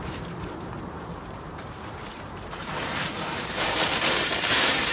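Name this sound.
foil insulation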